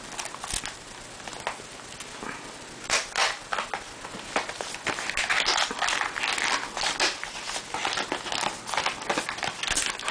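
Apple iPad case box being opened by hand: crinkling and rustling of packaging with many small sharp clicks. Sparse at first, busier and louder through the second half.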